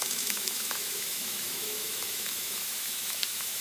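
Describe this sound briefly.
Potato strips frying in a nonstick pan.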